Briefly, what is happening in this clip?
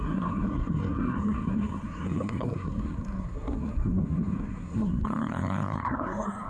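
Muffled underwater noise picked up by a camera under the sea: a steady low hum, with many clicks and knocks and faint short high chirps.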